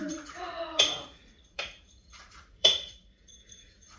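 Sharp clinks of dishes or cutlery on a kitchen counter, three strikes with a brief high ring after the loudest, typical of a meal being readied in a bowl. A short steady hum-like tone fades out at the very start.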